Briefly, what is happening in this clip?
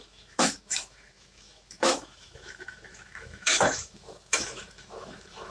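A spatula stirs chicken pieces and potatoes in a stainless steel pot, making irregular knocks and scrapes against the pot's metal side.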